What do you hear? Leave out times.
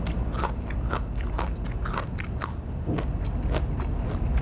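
Close-miked mouth sounds of a person eating grilled pork neck and raw vegetables: chewing, biting and wet lip-smacks.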